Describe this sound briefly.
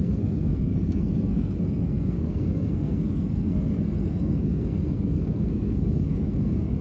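Jet airliner's engines heard from inside the cabin during takeoff and initial climb: a loud, steady low rumble.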